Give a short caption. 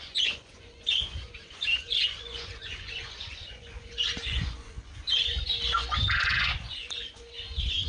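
Small aviary birds chirping and chattering in a dense chorus of short, high calls.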